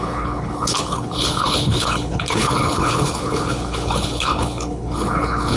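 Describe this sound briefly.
A person chewing a mouthful of food close to the microphone.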